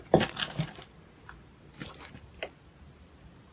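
Plastic wrapping and packing being handled while items are lifted out of a cardboard box, crinkling and crackling. A dense burst of crackle in the first second is the loudest part, followed by a few scattered clicks and rustles.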